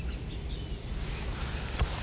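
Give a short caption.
A few sharp clicks and knocks from a spinning rod and reel being handled during a jerky retrieve.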